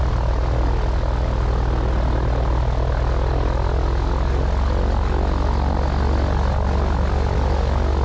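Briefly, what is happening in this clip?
Piper Pawnee tow plane's piston engine and propeller running steadily on the ground, below takeoff power.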